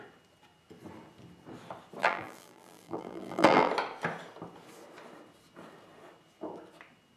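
Hardwood spacer blocks knocking and clattering against each other and against the wooden vise as they are handled, in a string of irregular wooden knocks. The loudest come about two and three and a half seconds in.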